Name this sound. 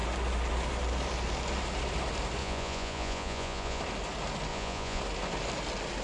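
rain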